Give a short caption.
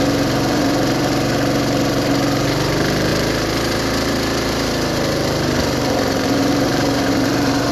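1976 Rover Prince 19 lawn mower's small single-cylinder engine running after a cold start, its note wavering a little; the engine is tired.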